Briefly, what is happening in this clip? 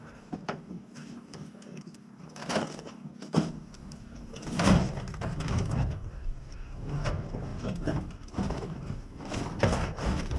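A large sheet-metal appliance cabinet is heaved and slid into a hatchback's cargo area.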